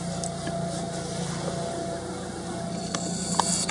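Low, steady hum of an idling vehicle engine, with a few short, faint clicks and rustles near the end.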